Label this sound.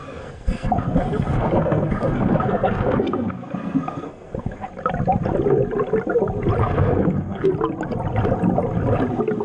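scuba bubbles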